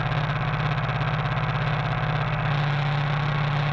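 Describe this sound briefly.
Compact tractor engine running steadily while the tractor drives along a dirt track, heard close from the operator's position.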